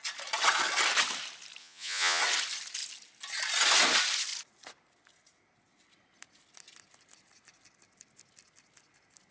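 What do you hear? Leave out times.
Hand ice auger worked in a slush-filled ice-fishing hole.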